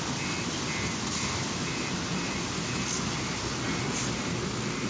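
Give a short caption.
JCB 530-70 telehandler's diesel engine working over the steady rumble of stone crusher plant machinery and conveyors.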